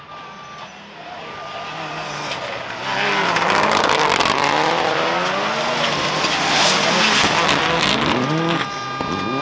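Rallycross race car engines revving up and down through the gears as a pack accelerates toward and past, growing louder from about two and a half seconds in.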